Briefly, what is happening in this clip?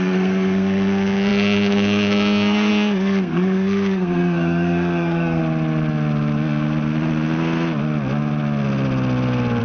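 Aprilia SXV 450 V-twin supermoto engine, heard on board at racing speed: its pitch climbs as it accelerates and falls away as it slows for corners, over and over, with quick dips and rises of revs through the turns.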